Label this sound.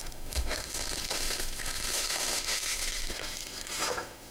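card wrapper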